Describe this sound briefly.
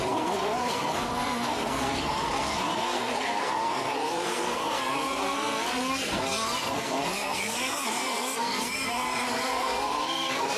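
Several 1:5-scale RC off-road trucks racing together, their small two-stroke petrol engines revving, with many overlapping engine pitches constantly climbing and dropping.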